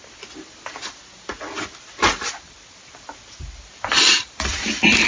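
Light, scattered knocks and clicks of boxed items and packaging being handled, with a louder rustle about four seconds in and more rustling near the end.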